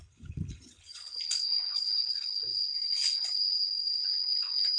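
Two low thumps near the start, then a steady high-pitched insect drone that starts about a second in and holds, with a few faint clicks over it.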